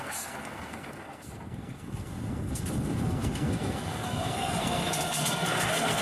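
Ride-on miniature railway train rolling along the track. About two and a half seconds in, a small diesel-outline miniature locomotive is heard approaching; its motor gives a steady whine that grows louder towards the end.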